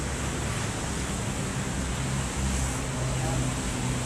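Steady outdoor background noise: a continuous rumble and hiss with a low droning hum underneath, and no distinct event standing out.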